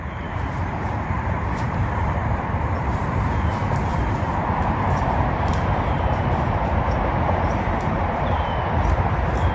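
Steady outdoor roadside noise with a low rumble of highway traffic and wind, slowly growing louder, with a few faint, short, high chirps every second or two.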